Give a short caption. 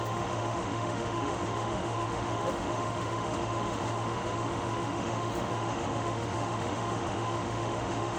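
Steady room hum and hiss with a faint constant high tone, unchanging throughout.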